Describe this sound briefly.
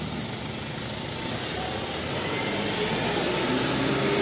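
Road traffic.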